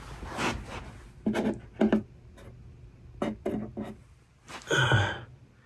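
Handling noise from a plastic RC scale destroyer model: a string of soft rubs, scrapes and light clicks as the hull and deck parts are moved. A louder, short sound comes about four and a half seconds in.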